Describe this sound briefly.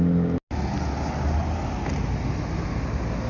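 Cars drifting on tarmac in several cut-together clips.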